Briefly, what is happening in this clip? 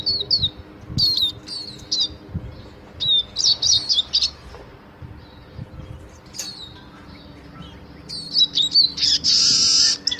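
Male Eurasian siskin singing.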